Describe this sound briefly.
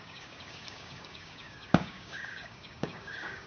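A donkey's hooves stepping on dry leaf-strewn dirt, with several short knocks from a ball being handled and pushed.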